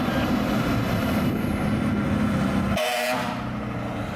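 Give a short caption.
Spartan aerial ladder fire truck's diesel engine running loudly as it pulls out and drives off on a call.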